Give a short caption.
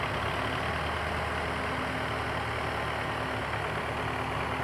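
Diesel engines of a Belarus 510 and a Massey Ferguson 385 tractor running steadily under load as the two pull against each other, chained back to back in a tug-of-war.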